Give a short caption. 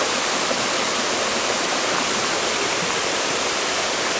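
Water of the Valmolina torrent rushing steadily over rocks and small cascades in a mountain stream.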